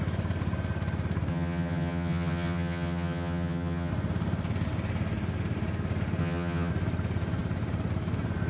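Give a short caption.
Small garden tractor engine with an upright straight exhaust stack running steadily as the tractor is driven, heard from the seat, with a low steady drone.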